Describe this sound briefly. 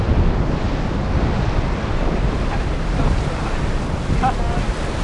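Whitewater of a Class III river rapid rushing around a raft: a steady, heavy rush of churning water, with wind buffeting the microphone.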